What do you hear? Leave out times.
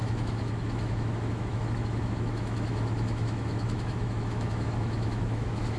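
Steady drone of a semi-truck's diesel engine and road noise, heard inside the cab at highway cruising speed, with a strong, even low hum.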